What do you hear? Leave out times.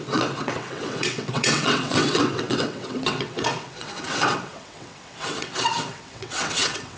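Stainless steel moka pot's upper chamber being screwed onto its coffee-filled base.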